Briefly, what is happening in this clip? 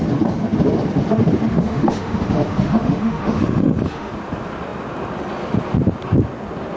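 A Southeastern Networker electric train (a Class 465 with a Class 466 unit at the rear) running close by as it departs, with a low rumble and rapid clicking of wheels over rail joints.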